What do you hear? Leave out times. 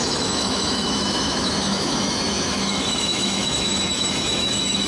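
JR East E7 series Shinkansen train rolling slowly past as it brakes to a stop: a steady rumble of wheels and running gear with a low hum.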